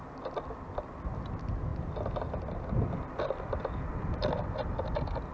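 Small birds feeding at a seed feeder: irregular light clicks and taps of pecking at seed, over a steady low rumble.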